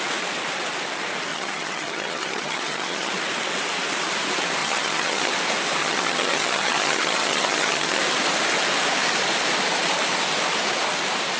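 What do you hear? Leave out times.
Shallow rocky stream rushing and splashing over stones, a steady hiss of running water.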